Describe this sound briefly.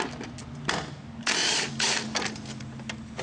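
Handling noise.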